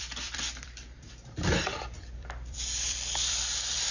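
Steady hiss and sizzle of steam as a wet-to-straight flat iron is pulled through wet hair, starting after a short low thump about halfway through.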